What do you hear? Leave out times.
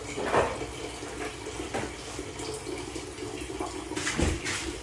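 Water running from a kitchen tap, with three clunks of pots or dishes.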